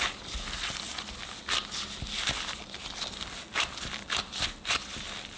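Crumbly almond-flour cookie dough being squeezed and pressed together by gloved hands in a glass bowl: a soft, steady crumbling and rustling, with several sharp clicks, the loudest about one and a half and three and a half seconds in.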